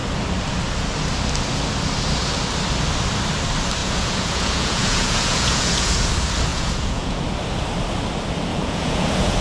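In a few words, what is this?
wind and rain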